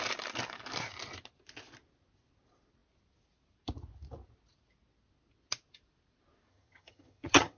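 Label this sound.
scissors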